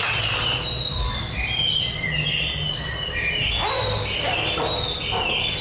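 Small birds chirping: many short, high chirps and twitters, some gliding, with a few faint clicks mixed in.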